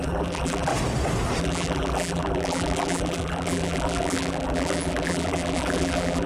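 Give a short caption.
Freight cars rolling steadily past at close range, wheels clicking over rail joints, as they are shoved by an EMD GP38-2 diesel locomotive.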